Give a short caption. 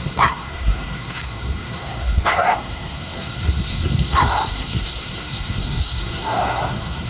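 Small terrier-type dog giving short whining yips, about five of them spread through the clip.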